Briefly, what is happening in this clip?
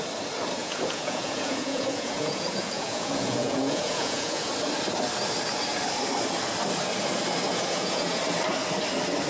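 Two steam tank locomotives, a Hunslet Austerity 0-6-0 saddle tank and a GWR 4575 class 2-6-2 prairie tank, running past with their cylinder drain cocks open: steam hissing over the noise of the engines on the rails.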